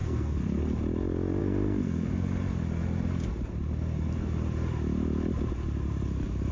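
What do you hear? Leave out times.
Off-road dirt bike engine running hard, its pitch rising and falling again and again as the rider opens and closes the throttle along a tight trail, with occasional knocks from the bike over rough ground.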